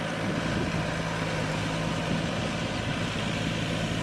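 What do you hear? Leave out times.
Yanmar YM357A tractor's diesel engine running under load as it pulls a rotary tiller through a flooded rice paddy: a steady drone that changes pitch a few times, with occasional short knocks.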